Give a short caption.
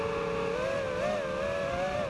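FPV racing quadcopter's electric motors and propellers whining, heard from the drone's onboard camera, the pitch wavering up and down with the throttle.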